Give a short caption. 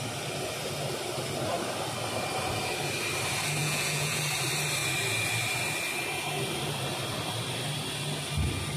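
Hoover HF9 cordless stick vacuum in handheld mode with a crevice nozzle, switched on and quickly spinning up to a steady high whine over rushing air as it sucks up scattered debris.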